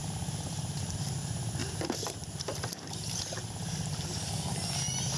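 A small engine running steadily at idle, a loud, even low hum.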